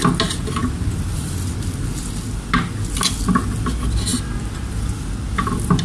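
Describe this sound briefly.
Raw minced mutton being pushed by hand into the plastic bowl of an electric mini chopper: soft handling noise with about six sharp taps against the plastic bowl, over a steady low background hum. The chopper is not running.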